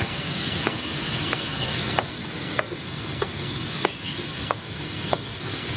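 Escalator running under a rider: a steady mechanical hum with a sharp click about every 0.6 s as the steps pass.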